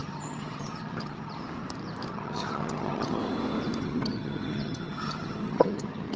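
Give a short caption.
Street ambience.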